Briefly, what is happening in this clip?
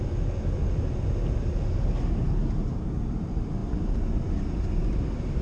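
Honda CRX driving slowly on packed snow, heard from inside the cabin.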